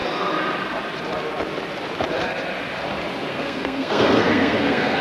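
Background chatter in a sports hall with a few sharp knocks, then near the end a louder rustling noise lasting about a second as a jujutsu practitioner is taken down onto the mat.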